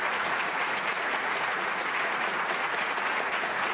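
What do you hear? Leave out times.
Large seated audience applauding steadily: a dense, sustained ovation of many hands clapping.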